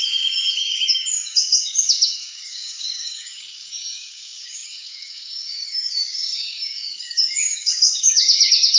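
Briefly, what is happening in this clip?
Songbirds singing: high chirps, quick runs of repeated notes and trills.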